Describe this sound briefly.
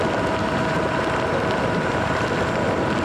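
Sur-Ron electric dirt bike riding on a wet road: wind and tyre noise with a steady whine from the motor and tyres at cruising speed.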